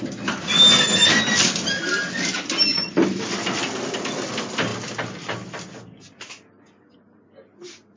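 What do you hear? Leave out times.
Collapsible steel lattice gate of an old Oakland passenger lift being slid open by hand. The folding metal bars rattle and clatter.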